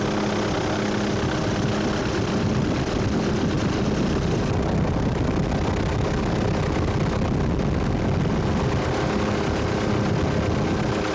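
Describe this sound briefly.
Helicopter engine and rotor running steadily in flight, heard from on board.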